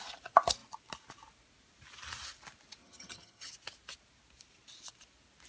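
Hands working modelling dough and a plastic Play-Doh tub: scattered small clicks and taps of plastic, the loudest about half a second in, with a short soft tearing rustle of the dough about two seconds in.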